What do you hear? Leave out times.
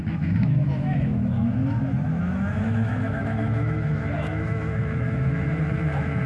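A car engine is revved hard over and over in the mud.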